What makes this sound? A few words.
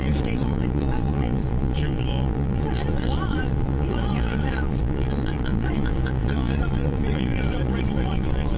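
car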